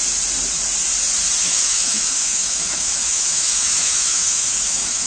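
Gravity-feed paint spray gun running continuously, a steady high hiss of compressed air atomising paint onto a car bonnet.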